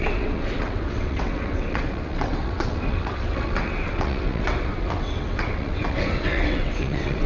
South Shaanxi Road Station, Shanghai - On the platform
On the platform waiting for the train, Voice message broadcasting station, Binaural recording, Zoom H6+ Soundman OKM II
Shanghai, China